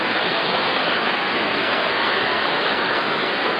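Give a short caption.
Whitewater rapids: a big river rushing and churning over rocks, a dense, steady water noise with no letup.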